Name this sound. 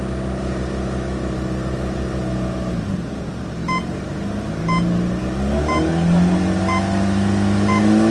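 rally car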